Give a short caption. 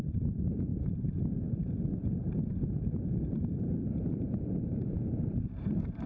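Wind rushing over the microphone of a camera on a moving folding bike, a steady low rumble with road noise from the tyres on concrete.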